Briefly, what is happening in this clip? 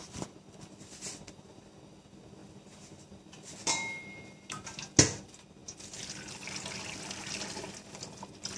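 Stainless steel pots and metal utensils clinking and knocking while broth is transferred from one pot to another.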